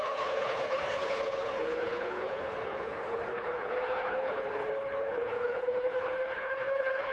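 Onboard sound of a McLaren-Mercedes MP4/15 Formula One car's 3-litre V10 running at high revs, a sustained whine whose pitch climbs slowly as the car accelerates.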